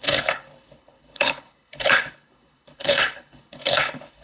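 Chef's knife chopping an onion into chunks on an end-grain wooden cutting board: five separate cuts, irregularly spaced about a second apart, each ending in a knock of the blade on the wood.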